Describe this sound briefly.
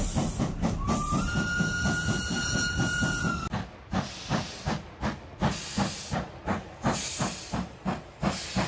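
Steam locomotive SJ B 1323 pulling its train away from a station stop.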